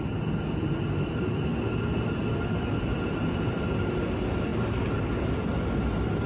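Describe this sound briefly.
Electric commuter train pulling along a station platform: a heavy rumble of wheels on rail, with the motors' whine slowly rising in pitch as it gathers speed.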